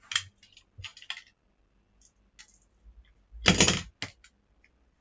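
Plastic card holder with tape on it being handled and picked open: scattered clicks and crinkles, with one louder scratchy rasp of about half a second near three and a half seconds in.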